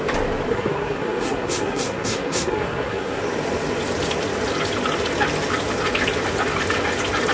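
A few quick clicks about one and a half seconds in, then a kitchen tap running and splashing as a lemon is rinsed under the stream. The water is turned off shortly before the end.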